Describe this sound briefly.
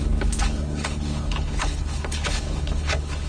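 A knife carving a point onto a wooden stake: many short, sharp shaving and chipping clicks as the blade cuts into the wood.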